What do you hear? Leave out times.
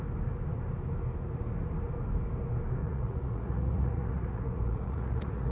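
Mazda 6 on the move, heard inside the cabin.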